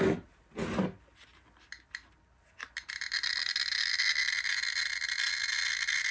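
Handling noise first, a few rubs and scrapes of the detector against the table. Then a GQ GMC-600 Plus pancake-tube Geiger counter clicks a few times and goes into a dense, rapid crackle as its count rate climbs into the thousands of counts per minute next to a uranium-ore test card.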